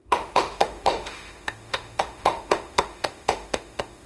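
A few people clapping: uneven separate hand claps, loudest in the first second, then softer and more spread out.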